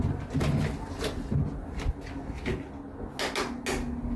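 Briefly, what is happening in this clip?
Bathroom vanity cabinet door on concealed hinges being handled and swung open: a series of sharp clicks and knocks.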